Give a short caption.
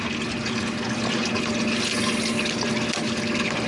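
Steady hum of a small motor over a wash of water noise.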